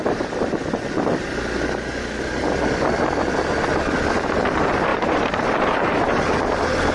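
Hero Xpulse 200's single-cylinder engine running under load up a steep climb, with wind buffeting the microphone.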